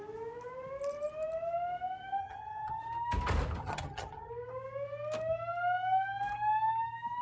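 Fire alarm slow-whoop evacuation tone from ceiling-mounted Wheelock speaker strobes, driven by a Notifier voice-evacuation panel. It sounds twice, each a rising whoop lasting about three and a half seconds. A loud bang comes just before the halfway point, between the two whoops.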